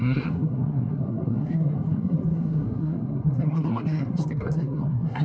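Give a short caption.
Steady low road and engine noise inside a moving car's cabin.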